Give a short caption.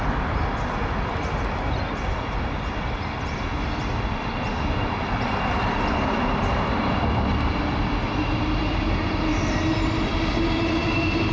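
Vehicles crossing the bridge overhead.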